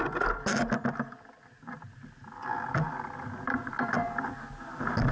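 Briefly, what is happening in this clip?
Riding noise from a bicycle, picked up by a camera mounted on the front fork.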